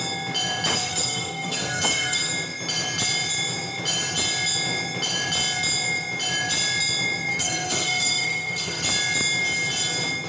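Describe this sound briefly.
Temple aarti bells and gongs clanging in a fast, steady repeating rhythm, with several bell tones ringing on continuously underneath.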